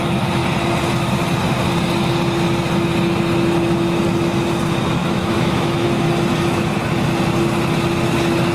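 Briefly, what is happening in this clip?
Claas Jaguar 970 forage harvester with its MAN V8 engine running under load while chopping sorghum. It makes a loud, steady drone with a constant high whine on top.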